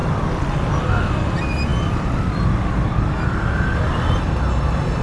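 Busy street traffic at night: motorcycle engines running, with a heavy low rumble.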